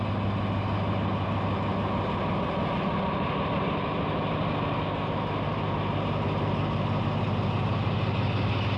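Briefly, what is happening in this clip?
Alsthom AHK diesel locomotive no. 4222 idling steadily, a loud even engine hum with a higher whine over it.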